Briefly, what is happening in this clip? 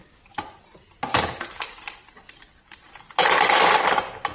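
Kitchen handling sounds: plastic food-storage boxes and lids knocking on a stone counter, and unshelled peanuts rattling as they are tipped from a plastic basket into a plastic box. They come as a string of short bursts of clatter with pauses between.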